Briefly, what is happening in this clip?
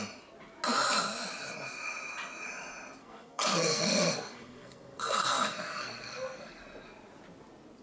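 A man snoring loudly in his sleep.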